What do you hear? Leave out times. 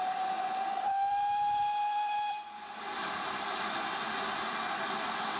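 Steam escaping from GWR 52xx 2-8-0 tank locomotive no. 5238 Goliath in a loud, steady hiss.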